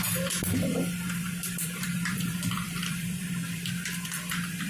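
Garlic, cumin and curry leaves frying in hot oil in a small pan, sizzling with scattered pops and crackles over a steady low hum. The garlic is being browned for a tadka.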